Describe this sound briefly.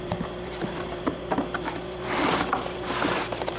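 Kitchen work noise over a steady machine hum.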